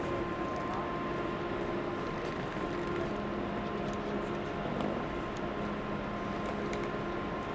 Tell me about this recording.
At track 9 again... the lockdown stopped four days ago... I hope it is audible that there are much more people and more also coming closer to the microphone. The station is more busy again. A beggar is asking what I am measuring.